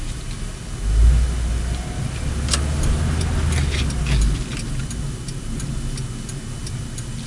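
Car engine and road noise heard from inside the cabin while driving. The engine swells louder for a few seconds about a second in, as under acceleration. Over it runs a steady ticking of about two to three clicks a second, typical of the turn-signal indicator.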